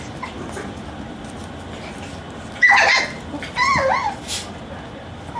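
Eight-week-old Maltipoo puppies yipping and barking in short bursts while they play. The loudest burst comes about two and a half seconds in, another follows about a second later, and a short one comes near the end.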